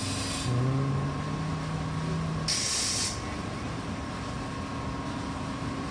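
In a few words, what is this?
grinding wheel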